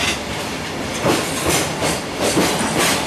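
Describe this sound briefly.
Freight container wagons rolling past at low speed as the train accelerates away, their wheels clattering in a quickening run of clicks and knocks over the rail joints on top of a steady rolling rumble.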